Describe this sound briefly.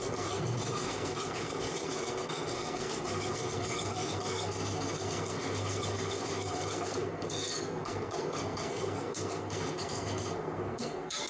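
Wire whisk stirring milk in a stainless steel saucepan: a fast, steady scraping and clicking of the wires against the pan, mixing in vanilla sugar as the milk heats.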